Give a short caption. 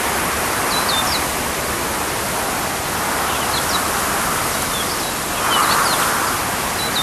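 Small birds giving many short, high chirps throughout, over a steady rush of wind that swells a few times.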